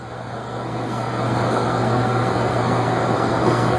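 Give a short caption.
Scattered sharp metallic clicks and clinks of hand tools working bolts on an engine's throttle body, over a steady low hum and hiss.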